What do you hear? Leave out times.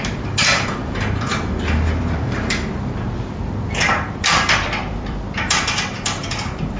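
Hands working on a CNC router's steel leg frame: scattered short clicks, scrapes and rattles of metal parts and hardware being handled and fitted, some coming in quick clusters.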